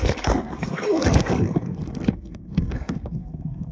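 Water rushing and a body thumping along a plastic water slide tube, with a brief vocal cry about a second in. From about two seconds in the sound turns dull and muffled: the phone is underwater in the splash pool.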